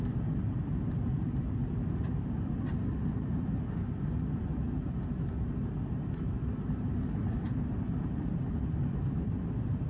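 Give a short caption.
Cabin noise inside an Airbus A330 climbing out: a steady, loud low rumble from its Rolls-Royce Trent 700 engines and air rushing past the fuselage, with a few faint ticks scattered through it.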